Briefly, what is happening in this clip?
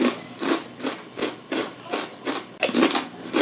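Crunchy Covered Bridge crinkle-cut cheddar cheese potato chips being chewed.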